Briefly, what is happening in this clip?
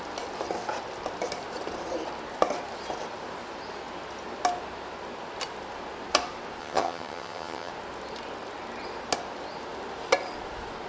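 Stirring in a cooking pot, with several sharp knocks of the utensil against the pot scattered through, over a steady low hiss.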